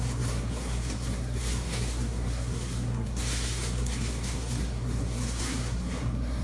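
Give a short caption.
Clear plastic wrapping crinkling in a few short bursts as a statue part is unwrapped by hand, over a steady low hum.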